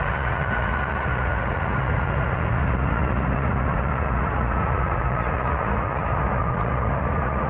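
Airbus A350-941 airliner's Rolls-Royce Trent XWB turbofans during the landing rollout: a steady rushing noise with a high whine that slowly falls in pitch as the jet slows down the runway.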